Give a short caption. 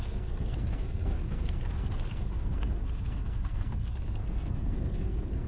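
Steady wind buffeting the microphone of a camera moving along a rough dirt trail, with many small knocks and rattles from the bumpy ground.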